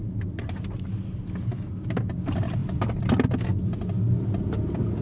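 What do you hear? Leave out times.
Steady low road and engine rumble inside a moving car's cabin, with scattered light clicks and knocks.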